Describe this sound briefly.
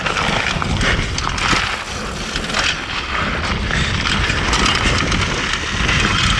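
Mountain bike riding fast down a dry, dusty dirt trail: tyres rumbling over loose dirt with wind rushing over the microphone, and the bike clattering over bumps.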